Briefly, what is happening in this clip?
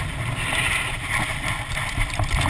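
Mountain bike riding down a dirt singletrack, heard from a rider-mounted camera: wind rushing over the microphone, tyres rolling on dirt, and the bike knocking and rattling over bumps.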